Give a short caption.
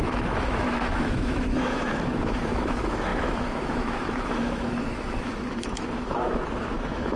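Wind buffeting the microphone and mountain-bike tyres rolling over a dry dirt trail at speed.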